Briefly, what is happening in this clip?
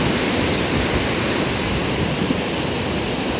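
Ocean surf breaking and washing up a sandy beach: a steady rush of waves that swells a little now and then.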